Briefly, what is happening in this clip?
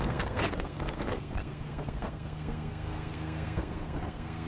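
Tuk-tuk engine running under way, a steady low drone that shifts pitch slightly as the driver works the throttle, with wind buffeting the microphone.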